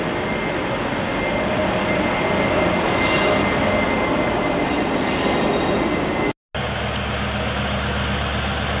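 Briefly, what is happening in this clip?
An electric locomotive rolls past close by with rail noise and a thin high wheel squeal. After an abrupt cut, the R157 diesel-electric locomotive's engine drones low and steady as it hauls freight wagons toward and past, the rumble of wheels on rail growing as it nears.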